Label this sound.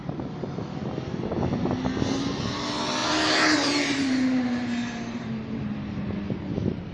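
motorcycle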